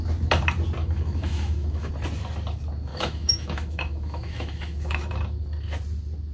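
Table saw blade height being adjusted by hand, the blade not spinning: scattered irregular clicks and knocks of the elevation mechanism and of the block against the sled, over a steady low hum.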